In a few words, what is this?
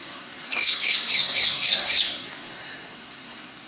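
parakeet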